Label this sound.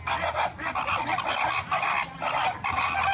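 flamingo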